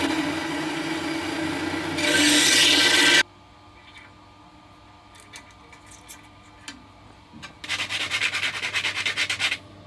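Bandsaw running and cutting through thin aluminium tubing, the cut louder for the last second before the sound stops abruptly. A few light clicks of the small cut tube pieces being set down follow. Near the end come about two seconds of rapid back-and-forth rubbing strokes, a cut tube end being sanded.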